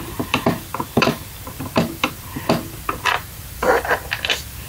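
A screwdriver turning small screws in a plastic toy's back panel: faint, irregular clicks and ticks, about a dozen of them.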